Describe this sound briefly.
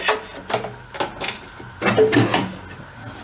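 Hand tools knocking, tapping and scraping against metal parts: many irregular sharp clanks with short pauses between clusters.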